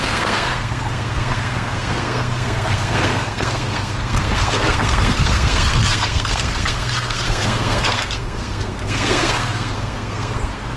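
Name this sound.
ocean waves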